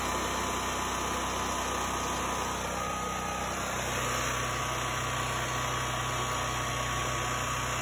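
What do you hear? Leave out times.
Westinghouse WGen9500DF dual-fuel portable generator running steadily on propane just after starting, before any charging load is switched on. Its note shifts slightly a few times.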